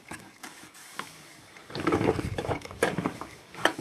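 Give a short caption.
Laminated plastic shopping bag being handled and opened.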